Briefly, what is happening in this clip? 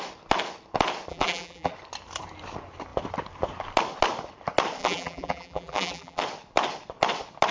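Open-division competition pistol fired many times in quick pairs and strings.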